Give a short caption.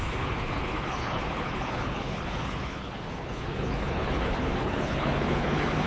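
Motorcycle riding at road speed, with wind rushing over the microphone and steady road noise.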